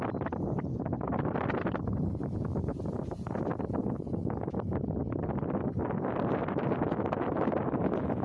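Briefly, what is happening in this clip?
Sustained applause from a large audience after a line of a speech, a dense even crackle of many hands clapping.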